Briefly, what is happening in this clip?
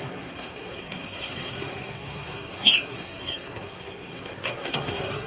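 Domestic canary giving short chirp calls that fall in pitch.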